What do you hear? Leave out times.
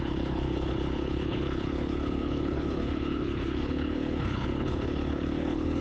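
Dirt bike engine running steadily, its revs rising and falling again and again with the throttle, the sound of riding a trail.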